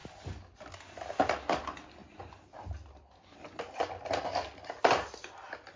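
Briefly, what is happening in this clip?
Plastic toys clattering and knocking as a toddler handles a toy front-loader and small toys on a wooden floor.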